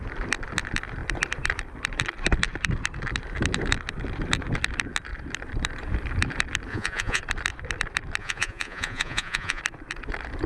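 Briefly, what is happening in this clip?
Mountain bike ridden over a rough race trail: tyres, chain and frame rattling and clattering without a break, dense irregular knocks over a constant rushing noise.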